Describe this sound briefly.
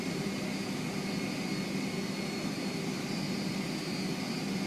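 Boeing 757-300's jet engines at taxi power, heard from inside the passenger cabin.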